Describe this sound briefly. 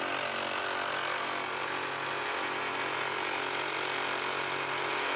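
Air suspension compressor of an Airtekk stage 2 kit running steadily and building pressure to fill the air bags.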